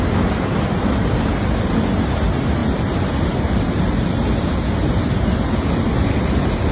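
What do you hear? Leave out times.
Fast mountain river rushing over rocky rapids and small cascades: a steady, unbroken rush of white water.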